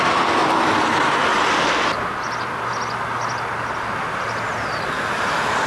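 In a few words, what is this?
rushing noise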